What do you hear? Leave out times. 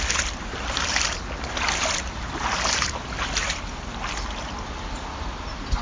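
Wind buffeting an outdoor microphone as a steady low rumble.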